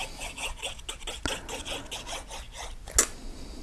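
Fine-tip plastic glue bottle's nozzle rubbing across cardstock in quick zigzag strokes, a faint scratchy rasp of about five strokes a second, with a sharp tap about three seconds in.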